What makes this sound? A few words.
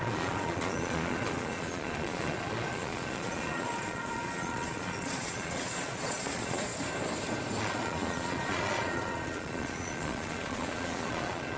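freight train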